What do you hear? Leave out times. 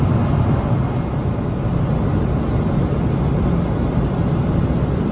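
Steady in-flight cabin noise inside a Boeing 777-300ER: an even, low rush of airflow and engine noise that holds constant throughout.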